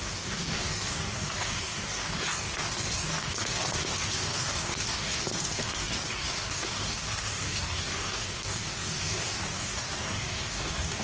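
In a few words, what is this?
ambient noise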